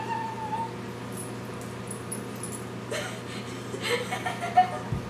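Young women's voices: a high rising whine-like vocal sound at the start, held for about a second, then soft giggling and a quietly spoken 'Ok...' near the end, over a steady low hum.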